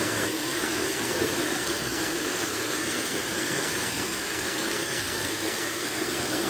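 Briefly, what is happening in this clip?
Heavy rain pouring steadily onto a flooded street during a thunderstorm.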